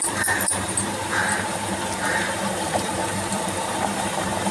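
Drumstick-leaf soup boiling steadily in an open aluminium pressure-cooker pot. A few light clicks of a steel ladle against metal come in the first second.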